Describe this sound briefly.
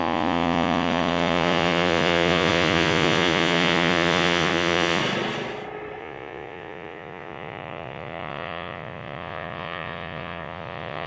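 Airbus H135 (Juno HT1) helicopters with twin turbines and a shrouded Fenestron tail rotor flying low past. First one passes loud and close overhead.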